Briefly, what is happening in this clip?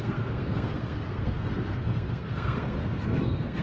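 Double-stack intermodal container train of well cars rolling past: a steady, unbroken rumble of steel wheels on rail.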